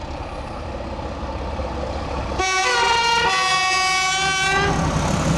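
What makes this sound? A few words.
diesel locomotive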